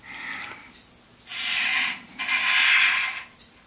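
A person breathing close to the microphone: a faint breath, then two longer, louder breaths of about a second each.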